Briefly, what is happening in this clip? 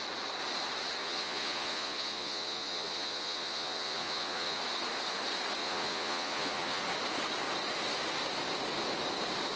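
Small sea waves breaking and washing up a sandy beach.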